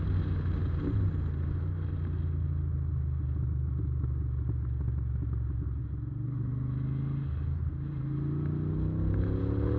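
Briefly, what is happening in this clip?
Yamaha TDM 850 parallel-twin motorcycle engine running under way, heard from on board.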